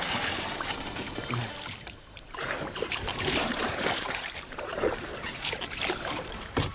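Kayak paddle strokes: the blades splash into the water and pull through it stroke after stroke, with water sloshing around the hull and a short lull about two seconds in.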